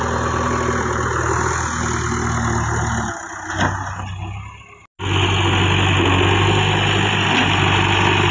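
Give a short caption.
JCB 3DX backhoe loader's four-cylinder diesel engine running steadily while the front bucket levels soil.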